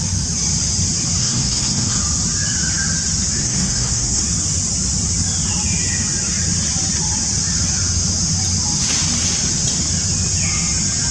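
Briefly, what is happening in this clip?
Steady high-pitched insect drone, like a cicada chorus, with scattered short high chirps and squeaks over it.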